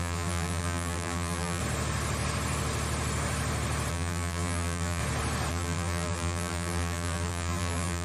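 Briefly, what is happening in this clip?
Scrap car baling machine's power unit and hydraulics running steadily.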